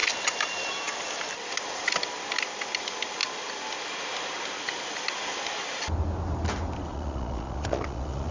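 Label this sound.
sanding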